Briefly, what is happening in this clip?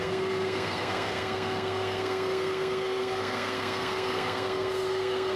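Steam locomotive standing at the platform: a loud, steady hiss and rush of steam with a constant hum that pulses faintly.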